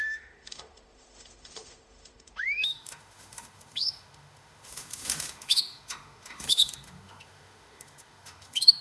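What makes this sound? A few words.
canary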